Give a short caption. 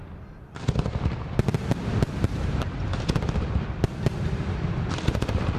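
Aerial firework shells bursting one after another, sharp bangs and deep booms with a rolling echo after each.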